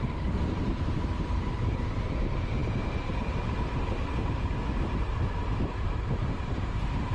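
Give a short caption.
Motorcycle cruising steadily at about 30 mph, its engine running evenly with a faint constant whine, under a heavy rush of wind and road noise on the bike's camera.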